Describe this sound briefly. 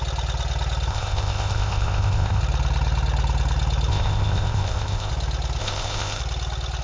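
2023 Ural sidecar motorcycle's air-cooled boxer twin running at a steady fast idle during cold warm-up, with the extra mechanical noise of a cold engine that the dealer calls perfectly normal.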